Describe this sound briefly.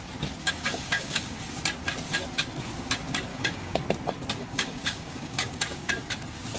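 Long metal spatula scraping and clanking against a wok in quick, irregular strokes while oil sizzles.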